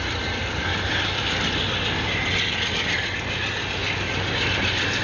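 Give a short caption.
Amtrak bilevel Superliner passenger cars roll by, their wheels squealing in several high, steady tones.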